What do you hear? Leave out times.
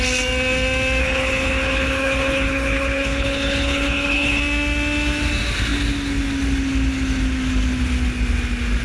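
Yamaha XJ6's inline-four engine running at highway speed under heavy wind rumble on the microphone.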